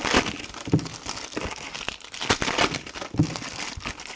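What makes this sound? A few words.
card pack wrapper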